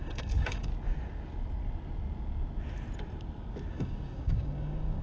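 Landing net holding a flathead catfish being brought over the gunwale and set down on a carpeted boat deck: light knocks about half a second in and one heavier thump near the end, followed by a brief low hum, over a steady low rumble.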